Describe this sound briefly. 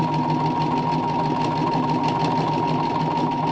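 Domestic sewing machine stitching continuously for free-motion embroidery, the needle working through hooped fabric. Its motor whine holds steady at speed.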